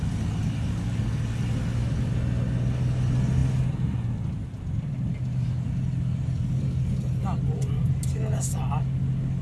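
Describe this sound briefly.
Car engine and road noise heard from inside the cabin while driving, a steady low hum.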